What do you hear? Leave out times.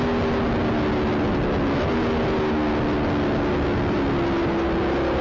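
Aprilia Tuono Factory V4 engine pulling hard on track.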